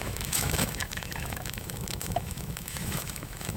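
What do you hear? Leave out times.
Small campfire of birch bark and thin sticks crackling and popping.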